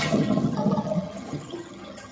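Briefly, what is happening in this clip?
Concealed in-wall toilet cistern being flushed with its water supply shut off, to drain it empty. Water rushes out and fades.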